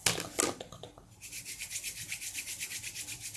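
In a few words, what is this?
hand rubbing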